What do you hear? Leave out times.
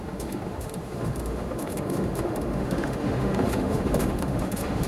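Vehicle running and rolling slowly over snowy, uneven ground, heard from inside the cab.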